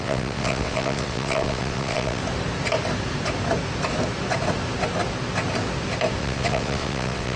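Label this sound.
paint can opener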